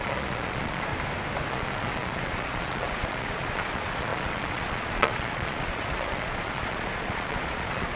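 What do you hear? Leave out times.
Steady rain falling, an even hiss.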